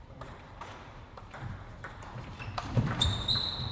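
Celluloid-type table tennis ball hit back and forth in a doubles rally: a quick run of sharp clicks of ball on bats and table. A steady high squeak comes in about three seconds in.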